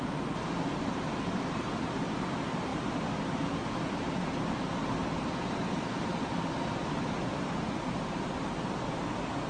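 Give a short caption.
A stopped electric commuter train idling at the platform: a steady hum and hiss from its onboard equipment, with a faint steady tone.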